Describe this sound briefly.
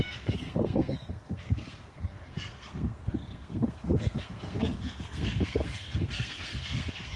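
Red-masked parakeets calling in bouts, on and off.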